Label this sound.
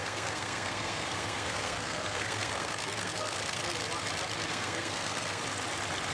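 dragster engine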